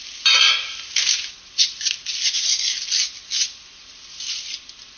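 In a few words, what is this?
kitchen sounds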